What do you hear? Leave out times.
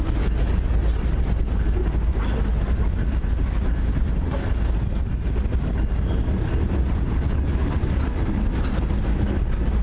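Freight cars rolling past close by: a steady heavy rumble of steel wheels on rail, with repeated clacks as the wheels cross rail joints.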